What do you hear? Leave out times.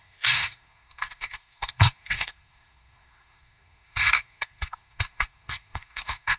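A crumpled magazine sheet being tapped and dabbed onto wet spray paint, giving an irregular run of soft paper taps and crinkles.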